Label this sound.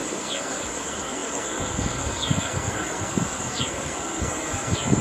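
train horn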